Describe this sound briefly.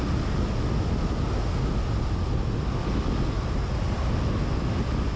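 Road and wind noise of a car driving along a highway: a steady, deep rumble with a faint constant tone above it.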